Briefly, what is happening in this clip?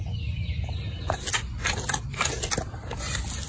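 Scattered clicks and scrapes.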